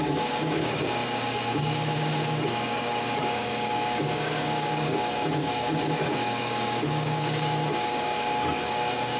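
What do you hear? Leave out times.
Wanhao Duplicator 4 3D printer printing.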